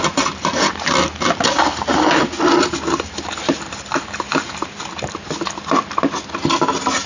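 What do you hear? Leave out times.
A dog licking out small plastic tubs, with quick wet licks as the tubs knock and scrape across wooden floorboards.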